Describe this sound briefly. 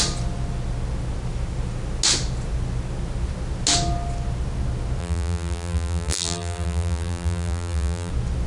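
Scissors snipping through autumn olive stems.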